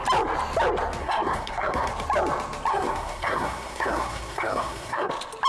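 A coonhound barking treed at the foot of a tree: a steady chop of short barks, each falling in pitch, about two a second. It is the signal that the raccoon has been run up that tree.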